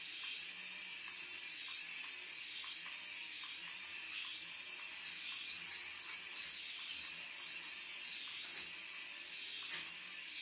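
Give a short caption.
Small coaxial-rotor RC toy helicopter hovering, its tiny electric rotor motors giving a high-pitched whine.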